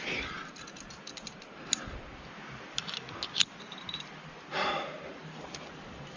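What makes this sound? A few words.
carabiner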